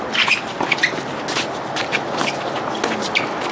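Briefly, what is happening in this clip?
Doubles tennis rally on a hard court.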